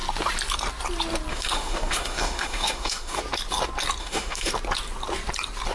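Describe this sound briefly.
Close-miked eating of whole soy-marinated shrimp: many sharp, wet clicks of biting, crunching shell and chewing throughout.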